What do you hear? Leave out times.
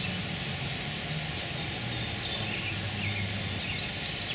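Low hum of an orange-belted bumblebee flying about comfrey flowers.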